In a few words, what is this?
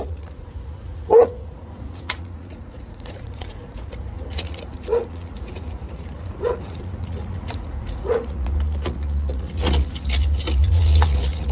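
dog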